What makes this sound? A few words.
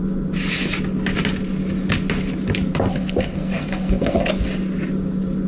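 plastic wrap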